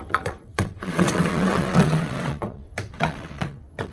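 Plastic storage tote pushed with a long pole along a pickup's slide-out bed, scraping as it slides about a second in, with scattered knocks and clicks from the pole and tote.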